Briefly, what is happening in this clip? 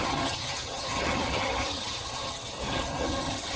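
Stick (shielded metal arc) welding arc struck and held, crackling and sizzling steadily as a zigzag weave bead is run on flat steel plate, with a steady hum underneath.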